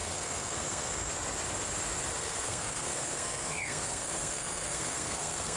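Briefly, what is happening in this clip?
Steady high-pitched drone of insects in the riverside vegetation.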